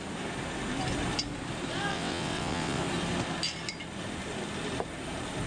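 Workshop noise: metal drawer pulls clicking and clinking now and then as they are handled on a worktable, over a steady low hum and background voices.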